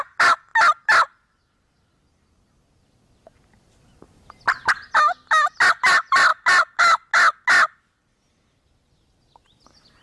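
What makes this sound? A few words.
turkey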